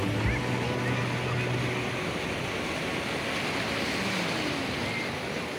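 Sea surf: a steady rush of breaking waves and foaming shallow water.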